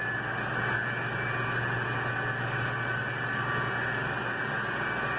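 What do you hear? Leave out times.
Steady drone of a chiller plant room's running machinery, large electric pump motors among it: a constant low hum with thin, steady high whining tones on top.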